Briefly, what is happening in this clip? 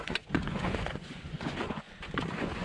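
Touring skis with climbing skins shuffling uphill through snow, with irregular crunches and clicks of ski poles planting in the snow.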